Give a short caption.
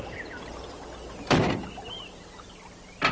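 Birds chirping.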